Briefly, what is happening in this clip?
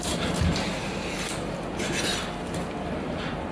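Kitchen knife slicing through raw pork neck on a wooden end-grain cutting board, with scattered sharp knocks of the blade meeting the board and of meat chunks being set down in a tray.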